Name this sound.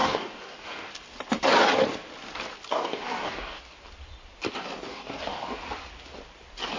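mixing hoe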